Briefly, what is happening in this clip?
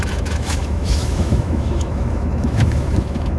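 Car engine idling with a steady low hum, heard from inside the car, with a few faint clicks.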